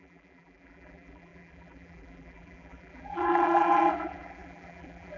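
Metro-North electric commuter train approaching with a growing rumble, sounding its horn in one loud blast about a second long, a little past halfway.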